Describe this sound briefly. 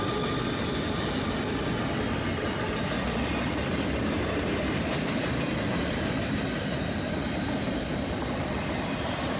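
Double-stack intermodal container cars rolling past in a steady loud rumble of steel wheels on rail.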